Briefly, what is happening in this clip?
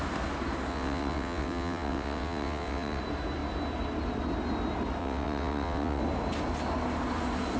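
Norfolk Southern diesel freight locomotives and their train running across a steel girder bridge overhead: a steady loud rumble with a thin high whine.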